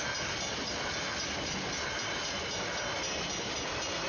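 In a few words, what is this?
crossing bell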